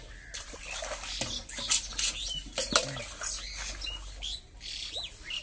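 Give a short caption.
Water splashing and sloshing as a man wades through a pond, with birds chirping in the background.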